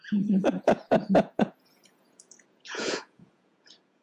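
A man laughing in a run of short, evenly spaced bursts for about a second and a half, then one sharp, breathy exhale about three seconds in.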